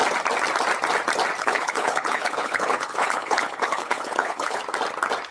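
Audience applauding: a dense run of many hands clapping that thins out and dies away near the end.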